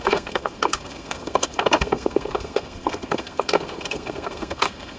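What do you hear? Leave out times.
Screwdriver work on a Robe Colorspot 250 AT moving-head light: irregular clicks, scrapes and small knocks as screws are turned and the metal and plastic housing is handled.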